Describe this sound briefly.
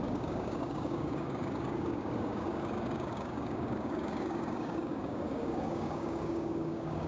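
Snowplough train hauled by two Class 37 diesel locomotives passing at speed, engines and wheels on the rails making a steady loud noise that starts abruptly.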